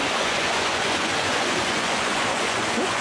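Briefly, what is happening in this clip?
Steady rushing of water cascading over the sixth tier of Erawan Falls, a limestone waterfall.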